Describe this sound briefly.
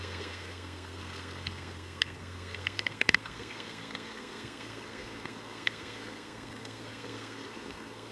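A 40 hp outboard motor on an inflatable rescue boat running at low speed, a steady low hum.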